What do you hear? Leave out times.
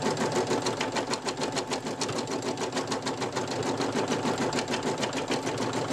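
Brother NV2600 computerized embroidery machine stitching, a fast steady run of needle strokes.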